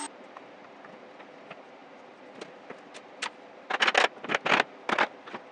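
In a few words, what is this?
mallet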